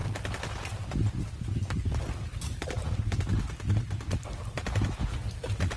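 Rapid, irregular clicks, cracks and knocks over a pulsing low rumble, from a person clambering through mangrove roots and branches close to the microphone.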